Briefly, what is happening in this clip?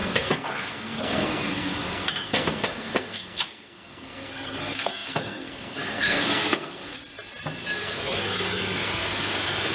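Manual tray sealing and cutting machine being worked by hand.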